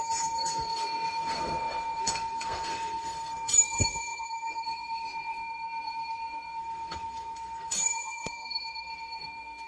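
A bell struck three times, about four seconds apart, each strike ringing on and fading slowly.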